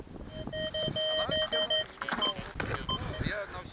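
Fortuna Pro2 metal detector giving a mid-pitched target tone that breaks into a fast string of beeps for about a second and a half as the search coil passes over the ground, then two short blips, over scattered scraping clicks.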